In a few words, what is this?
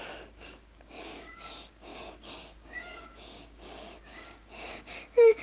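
fabric rustling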